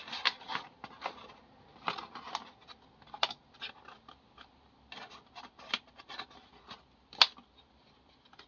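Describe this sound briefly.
Copy-paper model handled in the hands: faint rustling and scraping of stiff paper.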